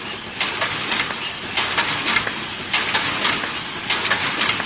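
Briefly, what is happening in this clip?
Paper cup forming machine with a cup counting and stacking unit running at production speed, 52 cups a minute: a steady rhythm of sharp metallic clacks over a continuous mechanical clatter.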